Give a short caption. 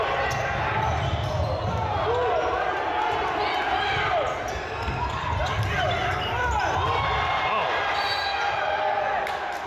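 Game sounds of a basketball game in a gym: the ball bouncing on the hardwood court and players' footfalls, under a steady mix of spectators' voices and shouts echoing in the large hall.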